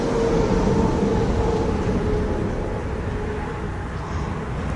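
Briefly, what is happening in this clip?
A car driving by.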